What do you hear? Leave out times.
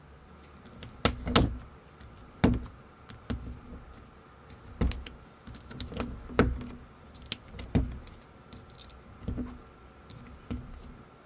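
LEGO-compatible plastic bricks and minifigure parts being handled and pressed together, giving irregular sharp clicks and snaps with pauses between them. A faint steady hum runs underneath.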